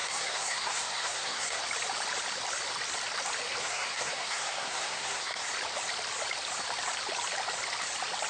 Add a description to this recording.
Cicadas called, Stream sound, Frogs called, The upper reaches of the river, Bird sounds, Zoom H2n MS+XY